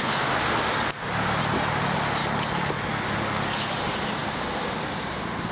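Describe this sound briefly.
Steady road traffic noise from passing cars.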